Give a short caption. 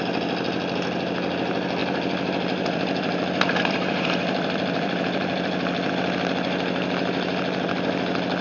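An engine running steadily at a constant speed.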